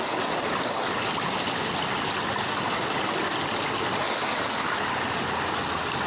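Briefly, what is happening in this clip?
Shallow river water flowing over rocks: a steady rushing and gurgling, with a few brief brighter splashy surges.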